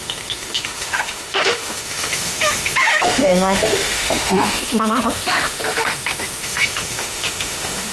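Onion and green and red peppers sizzling in a frying pan with the minced-meat filling as they are stirred, the utensil scraping and clicking against the pan many times.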